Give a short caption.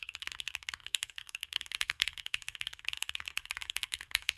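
Continuous typing on a mechanical keyboard with lubed Durock L2 linear switches in a top-mount Freebird TKL with a POM plate, tape mod and GMK keycaps: rapid, dense keystrokes.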